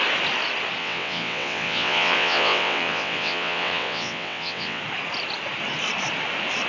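Sand martins (chicks at the nest burrows) giving scattered short, high twittering chirps over a steady hiss of background noise.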